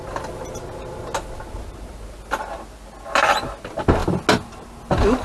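Handling noises inside a stopped camping car's cab: several sharp clicks and knocks, and two short rustling bursts about three and five seconds in.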